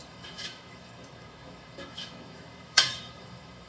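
A plastic ladle stirring curry in a stainless steel pressure cooker, with a few soft scrapes and one sharp clack against the pot about three seconds in.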